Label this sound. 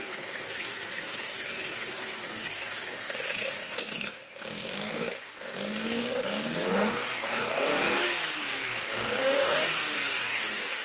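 car engine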